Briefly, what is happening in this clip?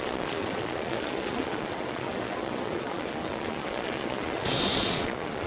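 Shallow river riffle running steadily over stones.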